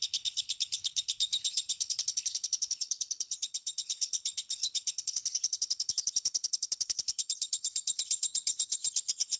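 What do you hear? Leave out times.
Lovebird's long chattering trill (ngekek panjang).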